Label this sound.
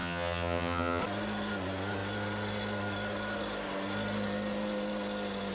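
leaf blower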